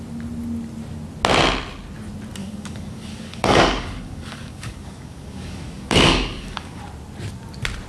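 Three hard knife whacks into the woody rind of a mocambo (Theobroma bicolor) fruit on a plastic cutting board, about two seconds apart. Each is a sharp impact that dies away quickly. The rind is very hard and barely gives.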